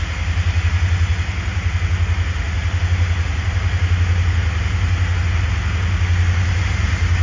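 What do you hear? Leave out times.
Diesel-electric freight locomotive approaching slowly, its engine a steady low rumble.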